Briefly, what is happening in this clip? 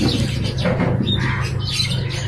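Fingers kneading rice and curry on a plate, making faint, irregular wet squishing and clicking sounds over a steady low hum.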